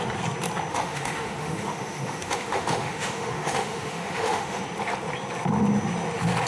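Room sound of a legislative chamber: scattered light clicks and knocks at irregular intervals as people sit down and settle at the podium and desks, with a louder thump about six seconds in.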